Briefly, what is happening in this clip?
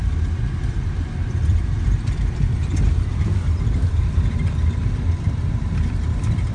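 Car driving along an unpaved gravel road, heard from inside the cabin: a steady low rumble of tyre, road and engine noise.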